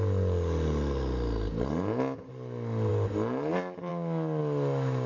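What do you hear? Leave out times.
Ford Focus ST mk3's 2.0 EcoBoost turbocharged four-cylinder, heard from behind through a non-resonated turbo-back exhaust.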